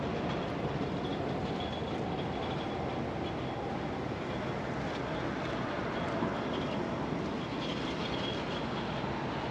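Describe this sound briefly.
A train running on nearby tracks.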